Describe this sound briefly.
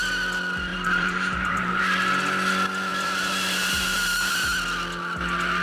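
A car spinning its rear tyres at a car meet.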